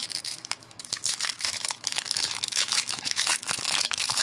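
Foil wrapper of a Pokémon TCG booster pack crinkling and tearing as it is pulled open by hand: a dense, irregular run of crackles.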